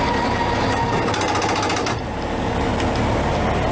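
Cummins Onan RV QD 12500 diesel generator running steadily, a continuous mechanical drone with a faint fast rhythm.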